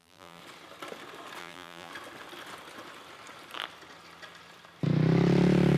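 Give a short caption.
Footsteps on a concrete garage floor.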